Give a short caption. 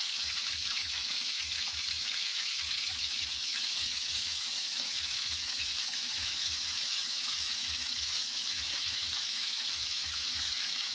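Meat frying in hot oil in a steel wok: a steady sizzle, with a low fluttering rumble underneath.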